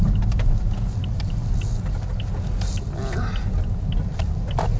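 Low, steady rumble of road and engine noise inside a moving car's cabin, with faint scattered ticks.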